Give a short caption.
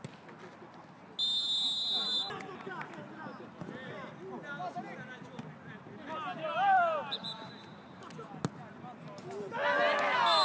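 Players shouting during a five-a-side football game.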